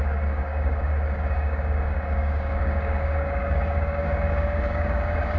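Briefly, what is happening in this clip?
Motorcycle engine running at a steady cruising speed with wind and road noise, heard from a camera mounted on the bike.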